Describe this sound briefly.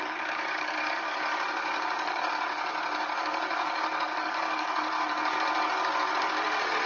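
Electric hydraulic press pump running with a steady whine that grows louder as the ram presses down under rising load.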